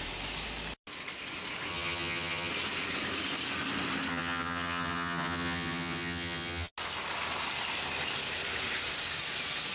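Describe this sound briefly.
Battery-powered Plarail toy train's small geared motor whirring and its plastic wheels clattering along plastic track. The sound swells louder several times as the train passes close by and breaks off for an instant at several points.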